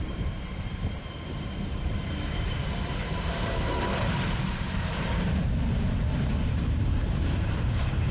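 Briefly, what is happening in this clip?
Airbus A380-800's four Rolls-Royce Trent 900 turbofans at takeoff power during the takeoff roll and climb-out.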